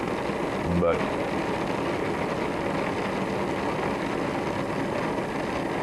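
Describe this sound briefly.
Oxy-acetylene torch burning steadily with a slightly carbonizing flame (a touch of excess acetylene), giving an even, continuous hiss.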